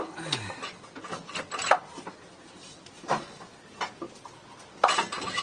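Metal clanking and scraping as a cylinder head is worked loose and lifted off the engine block of a 1997 Honda CR-V, with several sharp clanks about a second apart.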